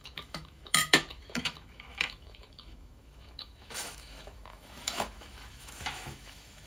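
Close-miked mouth sounds of a person chewing a bite of jam-spread toast: moist chewing with irregular small crunches and clicks, a few of them louder.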